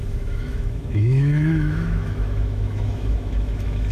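Jeep's engine running at low speed, a steady low drone heard from inside the cabin.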